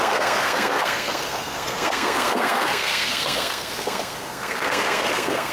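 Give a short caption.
Ocean surf.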